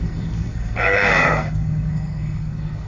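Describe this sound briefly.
Cattle mooing.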